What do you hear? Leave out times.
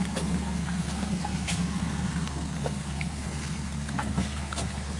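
Diesel engine of a loaded logging truck running steadily under load as it crawls along.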